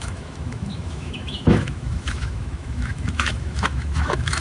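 A single sharp shot from a BB gun about one and a half seconds in, with faint rustling and small clicks of leaves and twigs around it.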